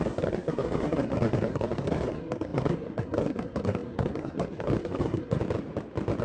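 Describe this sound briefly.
Fireworks going off in quick succession: a dense, loud run of bangs and crackles.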